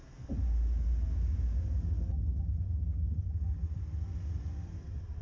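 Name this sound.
vehicle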